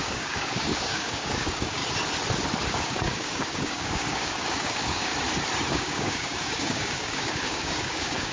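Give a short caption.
Wind buffeting the microphone on the deck of a moving steamboat, over the steady rush of churned water in the boat's wake.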